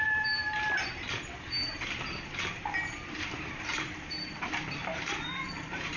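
A rooster's crow ends on a long held note about half a second in. After it come scattered faint clicks and short, high chirps.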